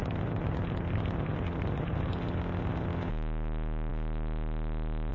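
Car audio subwoofers playing a 39 Hz bass test tone at very high volume: one steady, unchanging low tone, heavily distorted and buzzy with overtones.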